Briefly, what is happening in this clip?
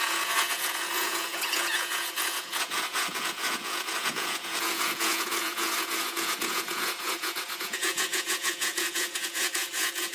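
Wood lathe turning a long wooden spindle, a hand-held turning chisel scraping and cutting into the spinning wood with a steady motor hum underneath.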